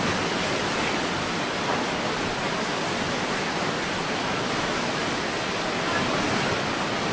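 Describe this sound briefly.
Hurricane surf and wind: a loud, steady rush of crashing water and gusting air, with no distinct events.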